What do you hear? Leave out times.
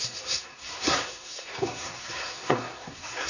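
Hands turning and rubbing a raw whole chicken in a bowl.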